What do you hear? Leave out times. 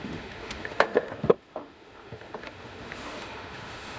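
A goat nibbling small seeds off a tabletop close up: irregular soft clicks and taps of its lips and the seeds on the board, in two busy spells with a short lull between them.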